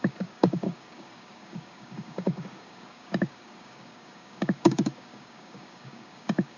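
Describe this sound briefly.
Computer keyboard being typed on: irregular single keystroke clicks and short clusters of them, with pauses between.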